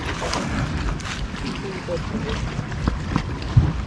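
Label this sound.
engine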